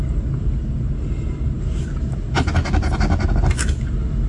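A coin scraping the latex coating off a bingo scratch-off lottery ticket: two brief bursts of short scratches, about two and a half seconds in and again near four seconds, over a faint low hum.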